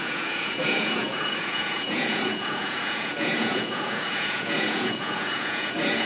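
A24880 flatbed printer's print-head carriage shuttling back and forth across the bed, a hissing pass roughly every second and a quarter over a steady machine hum with a thin, steady high tone.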